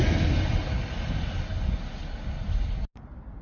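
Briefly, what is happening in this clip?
Container freight train's wagons rolling past close by over a steel girder bridge, with a steady rumble and clatter of wheels on rail.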